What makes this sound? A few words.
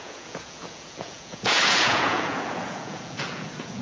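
gunshot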